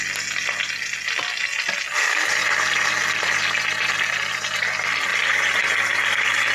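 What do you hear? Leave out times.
Fried chicken pieces sizzling in a little hot oil in a pot as they are put back in and stirred, with scattered clicks and scrapes of the utensil.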